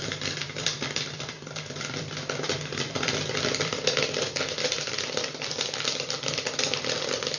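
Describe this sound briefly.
Corn popping in a motor-stirred popcorn machine kettle.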